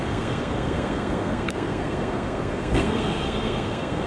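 Steady rushing background noise outdoors, with a single short click about halfway through and a faint high tone near the end.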